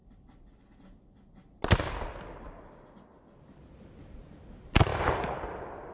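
Two gunshots from a .54 caliber Greene twist-action breech-loading rifle, about three seconds apart, each a sharp crack followed by a long fading echo.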